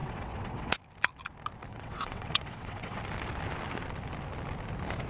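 A drinks can and its plastic cap being handled: one sharp click about a second in, then five or six more clicks and taps over the next second and a half. Under them runs a steady patter of rain on the tent.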